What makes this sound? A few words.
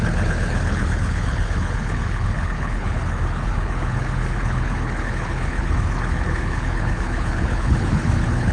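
diesel engine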